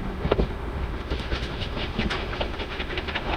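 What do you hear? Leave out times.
Plastic spreader scraping and tapping on a mixing board as Bondo body filler is mixed. It makes a run of quick, faint scrapes and clicks.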